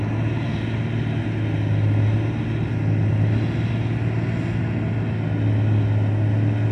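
Steady low drone of an idling engine, an even hum with no change in pitch.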